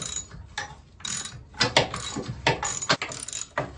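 Socket ratchet clicking in repeated short bursts as its handle is swung back and forth, loosening the bolts of a go-kart's engine mounting plate.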